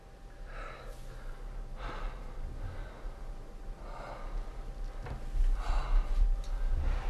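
A distressed man breathing heavily in ragged gasps and sighs, about one breath every one to two seconds, over a low rumble that grows louder in the second half.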